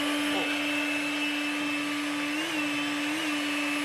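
EGO LB7654 56-volt cordless brushless leaf blower running: its fan spins up quickly at the start, then holds a loud steady whine over a rush of air, with two brief small wobbles in pitch near the end.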